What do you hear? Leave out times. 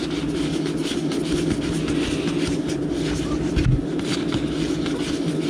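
Baseball trading cards being slid and flipped through by hand, a faint rustle with light ticks, over a steady low hum.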